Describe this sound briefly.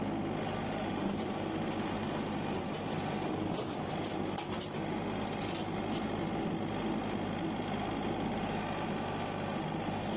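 A heavy engine running steadily under load.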